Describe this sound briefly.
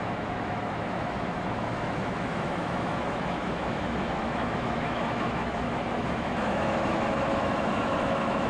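A heavy crane's engine running steadily.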